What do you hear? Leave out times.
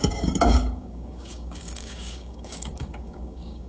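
Dry roasted split gram (dalia) scraped out of a non-stick pan and poured into a ceramic bowl.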